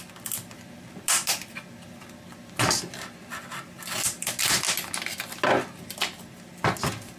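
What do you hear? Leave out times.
Hand tools and small parts of a dismantled electric hedge trimmer clicking and clacking.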